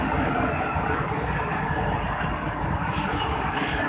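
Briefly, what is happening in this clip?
Steady city-road traffic: the engines and tyres of cars, motorcycles and auto-rickshaws making a continuous rumble.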